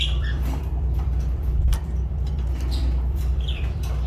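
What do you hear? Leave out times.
Fischer's lovebirds chirping and squawking.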